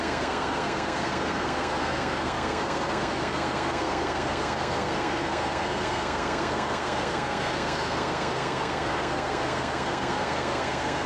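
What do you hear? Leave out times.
Loud, steady drone of heavy industrial machinery with a low hum underneath, unchanging throughout.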